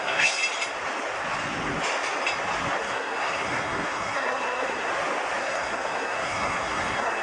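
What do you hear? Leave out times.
Steady loud hiss of compressed air escaping at the air brake hose connections between a WDM-3A diesel locomotive and a passenger coach while the hoses are being coupled.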